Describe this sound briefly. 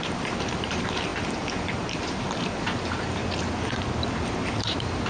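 Ragdoll cat licking its lips and nibbling at cat cake in a stainless steel bowl: scattered soft mouth clicks and smacks.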